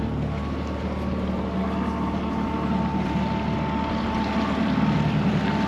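Fishing boat's engine running steadily at trolling speed: a low, even hum with a thin steady whine above it.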